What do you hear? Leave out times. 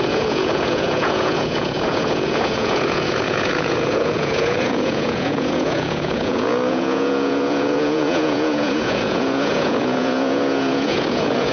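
KTM two-stroke enduro dirt bike being ridden on a trail, its engine rising and falling in pitch again and again as the throttle is opened and closed over the terrain.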